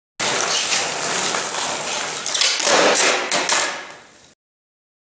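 Skateboard wheels rolling on hard ground, then several sharp clacks and knocks of the board hitting the ground about two to three seconds in, which are the loudest part before the sound fades. The sound cuts in and off abruptly.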